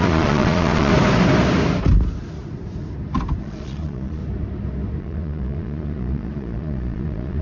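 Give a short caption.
PDQ LaserWash 360+ touchless in-bay car wash running.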